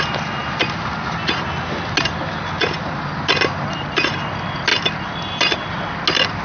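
A pickaxe striking hard, dry ground in steady repeated strokes, about one and a half a second, with a dozen strikes in all. A few strikes carry a quick second knock.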